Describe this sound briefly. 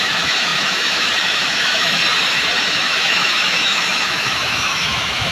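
Oxy-fuel cutting torch on a clamp-on pipe cutting machine, its oxygen jet burning through a steel pipe wall with a steady hiss.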